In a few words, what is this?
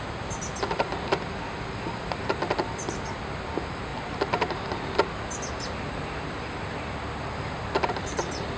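insect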